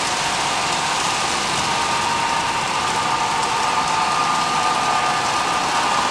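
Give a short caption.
Model Union Pacific diesel train approaching along the layout track.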